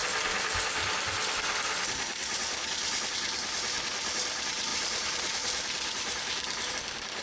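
Industrial sail-loft sewing machine running steadily as it stitches a sun cover onto a headsail, a rapid mechanical chatter that is louder for about the first two seconds and then runs on a little lower.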